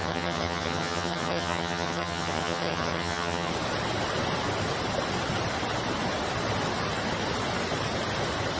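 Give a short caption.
Steady rushing of a stream flowing over rocks.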